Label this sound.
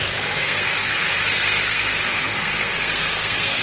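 turboprop aircraft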